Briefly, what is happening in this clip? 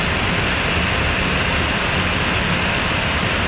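Steady hiss of room tone and microphone noise, with no distinct sound.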